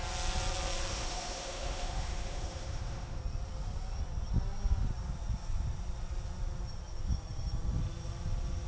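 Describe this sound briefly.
DJI Phantom 3 Standard quadcopter hovering overhead, its propellers giving a steady buzzing hum of several even tones.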